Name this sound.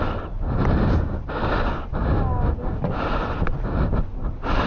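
breathing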